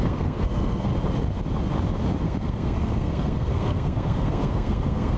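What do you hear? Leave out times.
Motorcycle riding along at speed, heavy wind rushing over the camera microphone, with the engine note faintly underneath.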